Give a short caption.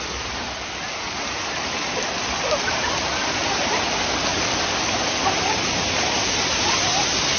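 Steady hiss of falling or running water, growing gradually louder.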